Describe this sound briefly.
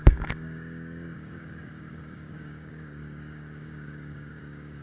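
Suzuki Bandit 650N inline-four motorcycle engine running at a steady cruise.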